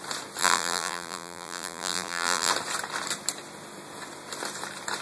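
Thin plastic carrier bag crinkling in short, irregular bursts as a cat paws at it, mostly in the first three seconds, then faint.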